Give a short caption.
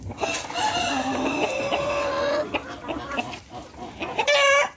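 A flock of domestic chickens clucking as they peck and feed on the ground, with short calls overlapping throughout.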